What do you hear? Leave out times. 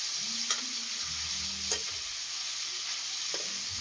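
Pork pieces sizzling in hot oil in a wok, being browned, while a spatula stirs and turns them, with frequent short clicks and scrapes of the spatula against the pan.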